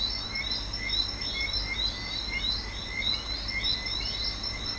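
Outdoor wildlife ambience: many short, falling chirps from small animals, several a second, over a low steady rumble.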